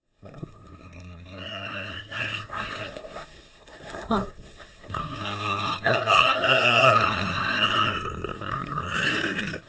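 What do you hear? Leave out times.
An animal squealing.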